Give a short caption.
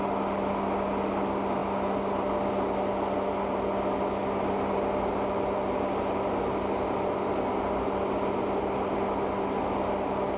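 Steady hum of a large ship's machinery, one constant low tone with fainter tones above it, under a loud, even rushing of wind and sea along the hull.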